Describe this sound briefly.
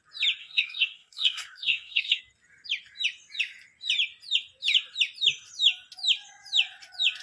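Backyard chickens.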